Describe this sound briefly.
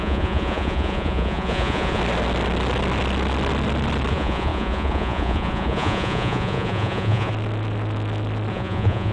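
Single-engine propeller plane's piston engine and propeller running loud in the cabin as it rolls along a grass strip after landing.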